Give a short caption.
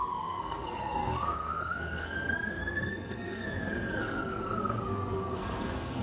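Siren wailing: a pitched tone that climbs quickly.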